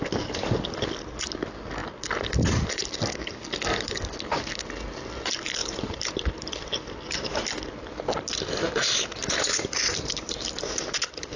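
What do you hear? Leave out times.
A person biting and chewing braised pork close to the microphone: many irregular crunches and mouth clicks.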